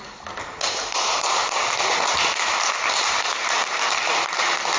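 Spectators applauding, rising in about a second in and continuing steadily, at the end of a table tennis rally.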